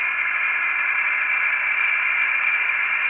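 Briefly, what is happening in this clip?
Steady, loud hiss on the Apollo air-to-ground radio voice link, an open channel carrying no words.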